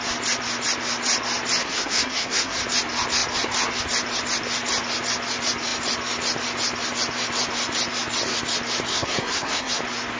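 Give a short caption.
Air pump worked in quick, even strokes, rasping rhythmically as it blows up a vinyl inflatable beach ball.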